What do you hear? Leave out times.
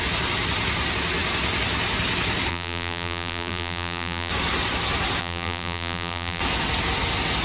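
Heavy-truck diesel engine idling steadily, a low even rumble with no change in speed.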